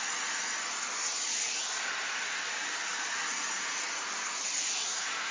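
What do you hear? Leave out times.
Handheld garment steamer with a brush head hissing as it puts out steam onto fabric.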